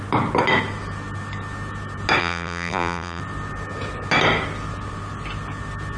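Light knocks and clinks of hard objects on a work surface, in three groups about two seconds apart, over a faint steady hum.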